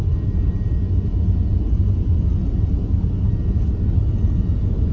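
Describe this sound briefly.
Boeing 737-800's CFM56 turbofan engines at full takeoff thrust, a loud, steady, deep rumble heard from inside the cabin.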